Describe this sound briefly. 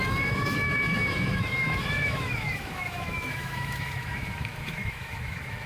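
Fishing boat's motor running with a whine over a low rumble.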